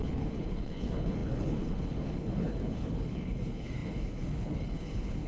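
R142 subway car running through the tunnel, heard from inside: a loud, steady rumble of wheels on rail. A faint high squeal creeps in over the second half.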